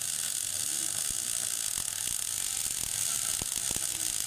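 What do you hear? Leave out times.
MAG (MIG/gas metal arc) welding arc running without a break as a vertical-up pass is laid on steel plate: a steady, even crackling hiss.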